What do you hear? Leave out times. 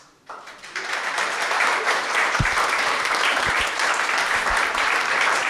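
An audience clapping in applause.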